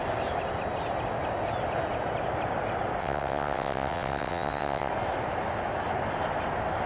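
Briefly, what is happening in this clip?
Durafly 1100mm Corsair electric RC model warbird in flight.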